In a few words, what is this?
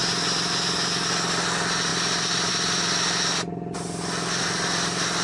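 airbrush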